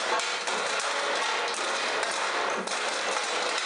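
A wooden mop handle repeatedly bashing a ceiling chandelier with glass shades: a rapid, irregular run of knocks and clattering glass.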